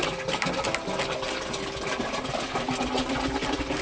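Hens pecking grain from a plastic feeder tray, a rapid irregular tapping, over low drawn-out clucking from the flock.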